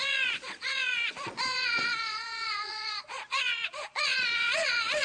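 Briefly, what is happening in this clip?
Infant crying hard and without letup.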